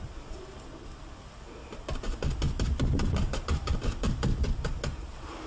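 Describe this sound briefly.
Paintbrush dabbing and scratching oil paint onto a stretched canvas, laying in foliage as rapid taps and bristle scratches.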